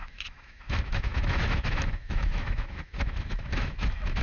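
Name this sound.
wind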